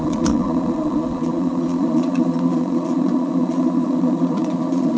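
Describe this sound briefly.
A steady hum made of several fixed tones, with a few faint clicks of handling.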